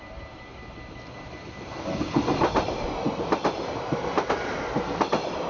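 A train passing over a level crossing. Its rumble rises about one and a half seconds in, and its wheels give sharp clacks in pairs, roughly one pair a second, as they run over the rail welds. The residents blame this banging on faulty welds at the crossing.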